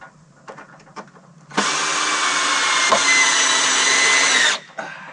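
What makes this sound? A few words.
drill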